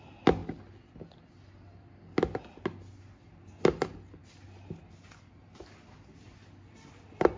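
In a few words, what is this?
knife chopping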